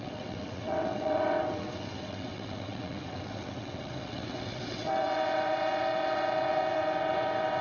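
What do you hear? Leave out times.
Diesel locomotive horn of a loaded CSX coal train sounding for a grade crossing: two short blasts.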